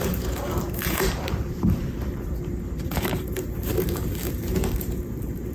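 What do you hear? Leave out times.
Protective plastic film being peeled slowly off an amplifier's acrylic top panel: a quiet crinkling tear broken by scattered sharp crackles.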